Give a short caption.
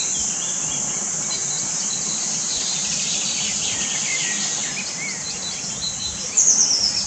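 A steady, high-pitched insect chorus. Short bursts of bird calls and chirps sound over it now and then.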